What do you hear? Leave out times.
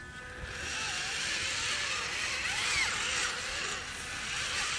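Toy RC monster truck's electric motor and gears whirring steadily as it drives over grass.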